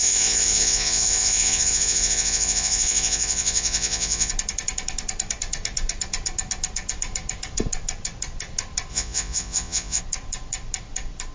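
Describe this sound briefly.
Bicycle freewheel hub ticking as a spinning wheel coasts down.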